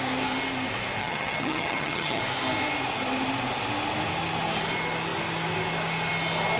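Handheld hair dryer running steadily, held close over the head, with a thin high whine over the rush of air.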